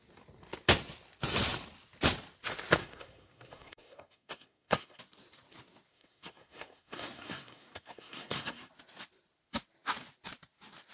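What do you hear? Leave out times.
Leaves being handled.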